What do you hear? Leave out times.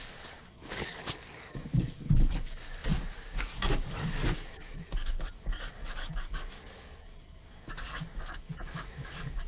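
Tabletop handling noises: scratching and rubbing, with a few soft knocks.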